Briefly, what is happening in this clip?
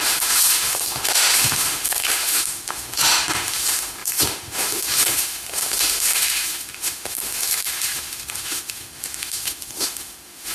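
Hands squishing and kneading sticky glitter slime, with irregular crackles, pops and squelches.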